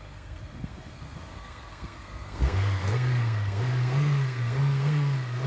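Honda S2000's F20C 2.0-litre inline-four VTEC engine idling, then revved with the hood open about two and a half seconds in. The revs are held up, rising and dipping several times under repeated throttle blips, and respond quickly to the throttle.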